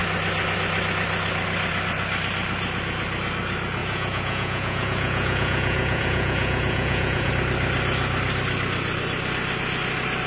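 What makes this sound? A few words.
tractor engine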